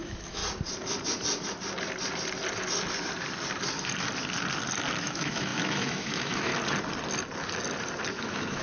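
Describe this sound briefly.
Small model locomotive running along its track.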